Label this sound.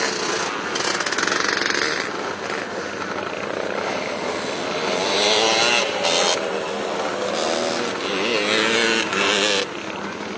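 motorcycle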